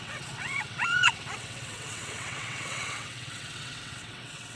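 Newborn pit bull puppy whimpering: several short, high-pitched squeals that glide up and down, the loudest and longest about a second in.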